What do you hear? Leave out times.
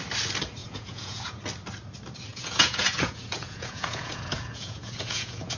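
Paper tags and craft pieces handled on a work table: quiet rustling with scattered small taps and clicks.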